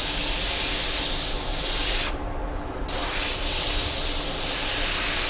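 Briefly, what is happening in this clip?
Airbrush spraying paint onto a t-shirt: a steady hiss of compressed air through the nozzle.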